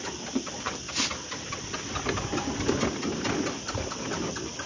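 A pack of dogs eating dry kibble scattered on a concrete floor: a steady run of small crunches and clicks, with one sharper click about a second in.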